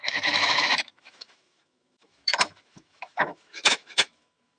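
A short rush of noise lasting under a second, then several separate sharp metal clicks and knocks as the steel shaft is unclamped from the milling-machine vise and lifted out.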